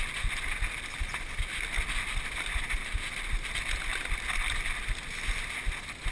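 Mountain bike riding over a dirt singletrack, heard from a camera on the bike or rider: irregular knocks and rattles from the bike over bumps, with wind rumbling on the microphone. A sharper knock comes about four and a half seconds in.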